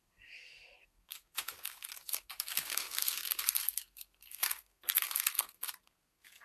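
Plastic packaging of diamond painting kits crinkling and rustling in irregular bursts as the bagged canvases, drill bags and a packeted applicator pen and tray are handled.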